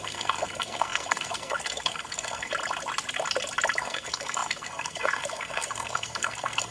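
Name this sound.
fountain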